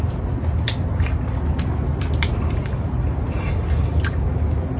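A person chewing a mouthful of fried rice, with a few short sharp clicks, over a steady low rumble.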